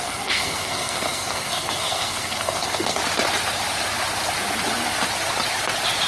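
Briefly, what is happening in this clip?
Steady outdoor background hiss with a handful of scattered sharp clicks and ticks.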